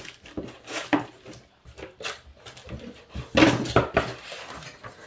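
Rustling and knocking of paper and plastic packaging as planners and their accessories are handled, in a run of short irregular bursts, loudest about three and a half seconds in.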